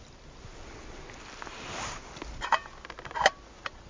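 Metal lid clinking onto a small metal camping pot, two sharp ringing clinks in the second half, after a soft rustle.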